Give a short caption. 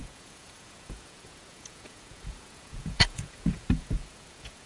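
Irregular dull knocks and taps, muffled through a GoPro's waterproof housing underwater, as rock bass and bluegill crowded in a wire minnow trap bump against the camera and the mesh.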